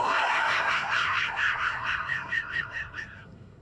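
A woman's long, high-pitched wavering shriek, her voice wobbling rapidly up and down in pitch and climbing, then breaking off after about three and a half seconds.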